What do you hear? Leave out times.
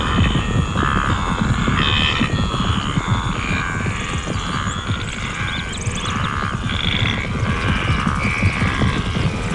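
A wildebeest herd giving many overlapping croaking grunts.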